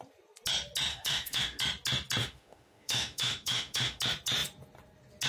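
Hammer blows, sharp knocks struck about three half a second in three quick runs of about six blows, with short pauses between them.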